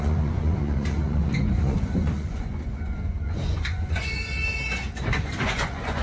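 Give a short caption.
A 1928 Kawasaki-built wooden tram with nose-suspended traction motors, running along street track and heard from inside the front cab: a steady rumble of motors and wheels on rail with scattered clicks.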